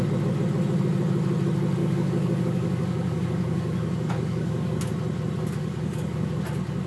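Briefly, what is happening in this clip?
2013 Ford F-150's 5.0 V8 (Coyote) through a 2.5-inch dual exhaust with a Magnaflow X-pipe, Dynomax bullet mufflers and turndown tips, extremely loud.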